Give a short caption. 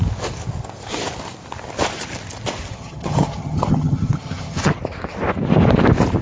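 Footsteps crunching on gravel.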